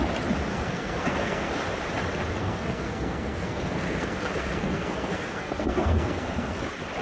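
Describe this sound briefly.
Sea surf washing on the shore in a steady rush.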